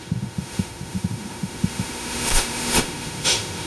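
Dry dog-food pellets being handled and mixed in a stainless steel bowl: low rustling and small ticks, with a sharp clink about two and a half seconds in and two lighter ones just after.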